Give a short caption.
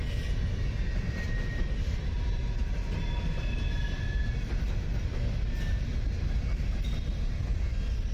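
Freight train cars rolling past close by: a steady, loud rumble of steel wheels on rail, with a few brief thin wheel squeals now and then.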